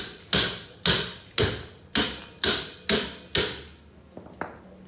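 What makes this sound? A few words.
hammer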